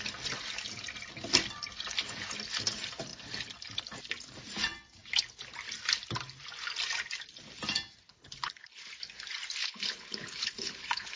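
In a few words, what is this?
sink water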